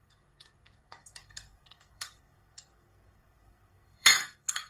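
A spatula scraping tomato paste out of a small ceramic bowl with faint light ticks, then the bowl clinking down twice on the granite counter a little over four seconds in.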